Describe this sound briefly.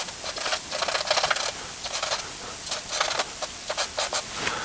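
Charcoal stick scratching on drawing paper in many short, quick, faint strokes.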